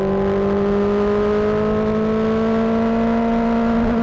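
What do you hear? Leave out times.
Honda CBR600RR's inline-four engine, breathing through an aftermarket Toce exhaust, running steadily under riding load. Its note rises and falls slowly with engine speed.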